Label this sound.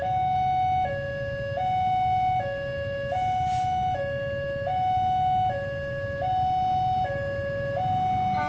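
crossing alarm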